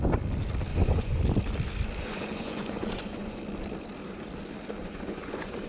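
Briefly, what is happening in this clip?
Wind buffeting the microphone over the noise of mountain bike tyres rolling on loose rock and gravel, with frequent knocks and rattles of the bike over the rocks.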